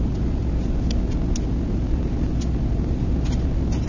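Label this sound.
background rumble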